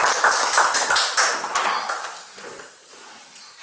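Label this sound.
applause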